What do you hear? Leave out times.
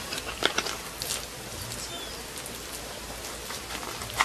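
Crunchy chewing of a slice of yellow pickled radish (danmuji).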